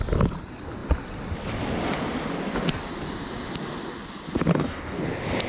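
Steady wash of small waves at the shoreline with wind on the microphone, broken by a few sharp knocks and clicks scattered through.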